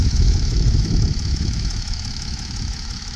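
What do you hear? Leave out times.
2007 Mercedes-Benz ML320 CDI's 3.0-litre V6 turbo diesel idling smoothly, a steady hiss over an uneven low rumble.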